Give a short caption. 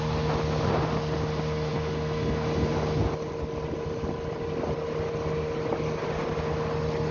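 Outboard motor of a small aluminium boat running steadily at cruising speed, with the hiss of water and wind over the boat.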